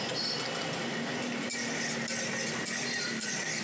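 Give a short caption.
Metal spatula scraping and clinking in an iron wok as chicken and egg are stir-fried, with a couple of sharper clinks, over a steady background hiss.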